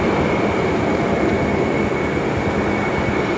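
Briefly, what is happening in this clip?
Road traffic on a forest highway: the engines and tyre noise of a bus and a tanker truck driving away, as a steady, slowly fading rumble and hiss.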